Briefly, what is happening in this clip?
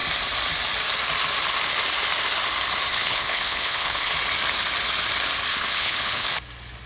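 Flour-battered alligator pieces deep-frying in hot oil: a steady sizzle, cut off and resumed abruptly several times at different levels.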